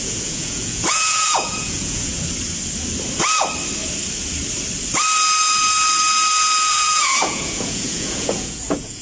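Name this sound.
air ratchet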